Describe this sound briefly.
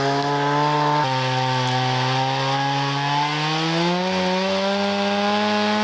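Two-stroke chainsaw running at high revs with a wavering engine note.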